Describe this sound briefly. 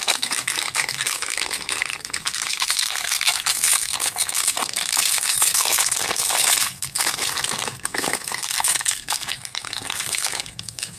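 Foil-lined plastic wrapper of an Orion Choco Pie crinkling as hands tear and peel it open. It comes in irregular stretches of crackling with short pauses between.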